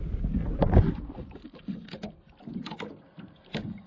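A rainbow trout being handled in a wooden landing net over the side of a boat. Wind rumbles on the microphone at first, with a loud knock about a second in, then scattered small clicks and water splashes and drips.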